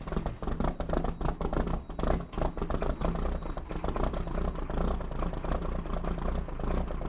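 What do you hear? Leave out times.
Cummins L10 inline-six diesel truck engine cold-starting without its block heater.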